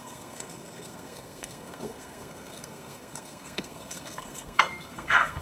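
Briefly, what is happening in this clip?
Dishes clinking as small bowls, a teapot and a plate are set down and moved about on a stone table: scattered light clinks and taps.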